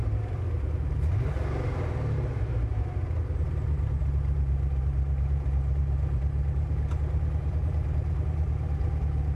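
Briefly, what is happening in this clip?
Porsche 928 V8 running steadily, heard close to its exhaust.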